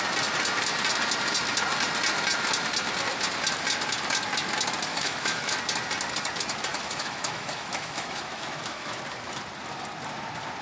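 Large indoor arena crowd cheering, with a rapid patter of clapping and banging inflatable thundersticks that is loudest in the middle and eases off near the end.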